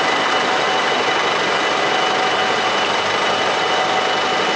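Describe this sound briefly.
Mechanical bells of a Dutch automatic half-barrier level crossing ringing steadily while the barriers are down, warning of an approaching train.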